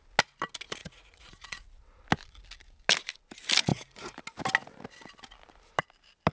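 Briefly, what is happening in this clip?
Axe splitting firewood into kindling on a chopping block: a long run of sharp wooden cracks and knocks, some in quick clusters, with short pauses between.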